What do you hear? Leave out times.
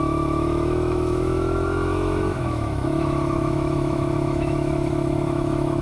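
Small ride-on vehicle's engine running under way.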